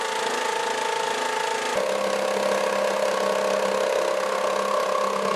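Jigsaw cutting through a thick blackwood slab, its motor and reciprocating blade running steadily. The tone changes abruptly about two seconds in, and the sound dies away just before the end.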